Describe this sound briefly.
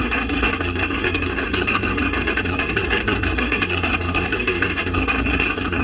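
Mitsubishi Lancer Evo rally car's turbocharged four-cylinder engine heard from inside the cabin, a loud steady low drone.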